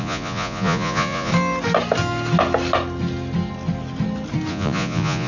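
Watermelon flesh being grated on a metal box grater, with repeated wet rasping strokes and a few sharper clicks of the grater.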